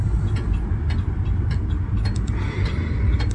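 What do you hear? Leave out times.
Antique Winterhalder & Hofmeier fusee drop-dial wall clock ticking steadily, its pendulum movement running.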